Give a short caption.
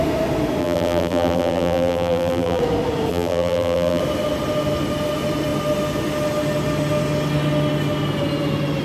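Madrid Metro train's electric traction motors whining as the train slows: a falling whine that levels off into steady tones.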